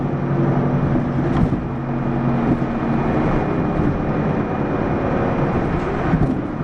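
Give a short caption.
Mitsubishi Fuso PDG-AA273KAN city bus heard from inside, its diesel engine running with a steady hum. A few faint clicks and knocks sound now and then.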